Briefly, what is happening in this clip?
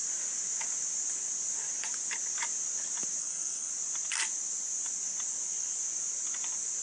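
Steady high-pitched drone of forest insects, with a few sharp clicks.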